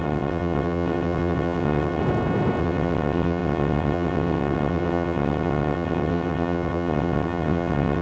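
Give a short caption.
Parrot Disco fixed-wing drone's electric motor and propeller whining steadily in flight, over a constant rush of wind across the airframe.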